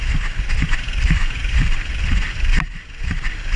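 Muffled, irregular low thumps and rumble from a camera harnessed to a dog as it moves about, with one sharp click about two and a half seconds in.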